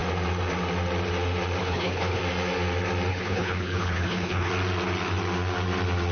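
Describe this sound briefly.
Electric four-rotor hoverbike (Hoversurf Scorpion) flying low, its propellers making a steady buzzing hum whose pitch wavers slightly.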